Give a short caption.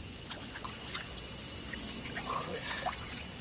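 Steady, high-pitched insect chorus, a loud unbroken buzz.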